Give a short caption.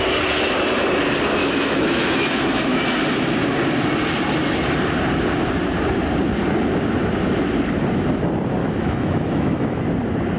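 Boeing C-17 Globemaster III's four Pratt & Whitney F117 turbofans at takeoff power through the takeoff roll and climb-out.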